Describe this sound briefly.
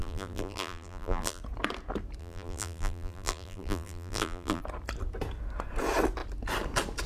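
Close-miked eating: wet chewing and lip smacking with many sharp clicks of mouth and chopsticks, broken by several longer slurping stretches as soft steamed fish and rice are sucked in off the chopsticks.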